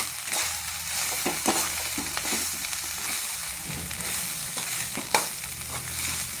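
Metal spatula stirring and scraping a vegetable and soya filling around a hot kadhai, over a steady sizzle of frying. Short scrapes and clinks come throughout, one sharp clink about five seconds in.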